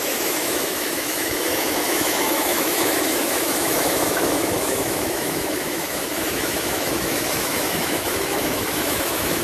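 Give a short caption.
Sea waves washing and breaking, with wind buffeting the microphone as a continuous rumble.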